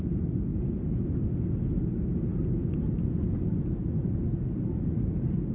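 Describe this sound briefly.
Steady low rumble of a Boeing 737-800's CFM56-7B engines and the rushing airflow, heard from inside the cabin at a window seat in flight.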